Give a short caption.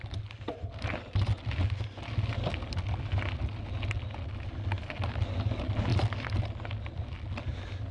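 Mountain bike clattering over roots, rocks and dirt on a singletrack descent, picked up by a handlebar-mounted camera: a steady low rumble of vibration and air with many sharp knocks and rattles throughout.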